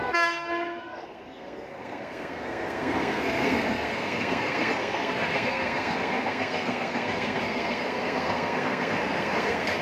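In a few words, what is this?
passing train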